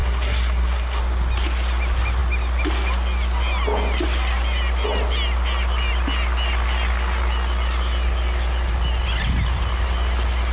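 Many birds calling: a rapid, continuous chatter of short, high, arched chirps, with a few lower calls in the middle, over a steady low hum.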